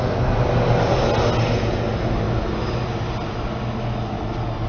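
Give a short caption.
Road traffic: a vehicle passes.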